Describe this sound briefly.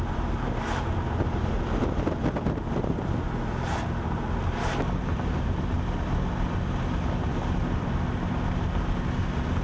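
Old muscle car cruising at steady speed, heard inside the cabin: an even engine drone under loud road and wind noise, with a few faint knocks.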